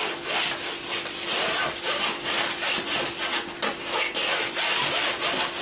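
Large palette knife scraping and spreading oil paint across a stretched canvas in many quick, short strokes.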